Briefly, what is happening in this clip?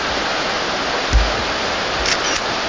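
Steady rushing hiss of a waterfall.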